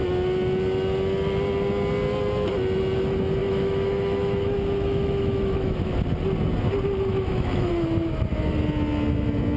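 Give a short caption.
Stohr WF-1 sports racer's engine heard from the open cockpit at racing speed. It is held at high revs.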